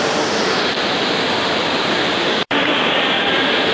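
Steady rushing background noise with faint voices mixed in, cut by a split-second drop to silence about two and a half seconds in.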